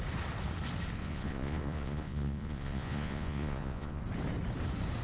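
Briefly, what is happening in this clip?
Wind noise on the microphone with skis scraping and hissing over groomed snow as the skier carves turns downhill.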